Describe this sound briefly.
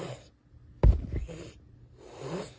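A hand slapping the felt dust cover on the underside of a piece of furniture: six sharp thumps spread through the clip.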